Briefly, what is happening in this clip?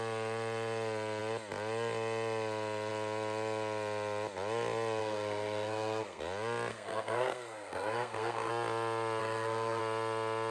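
Two-stroke 107 cc Pioneer chainsaw with a .404 skip-tooth chain running at full throttle while cutting a large log round, its pitch dipping briefly several times.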